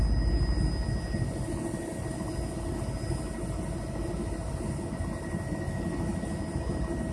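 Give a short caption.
Helicopter engine and rotor heard from inside the cabin: a steady heavy rumble with a thin, steady high whine.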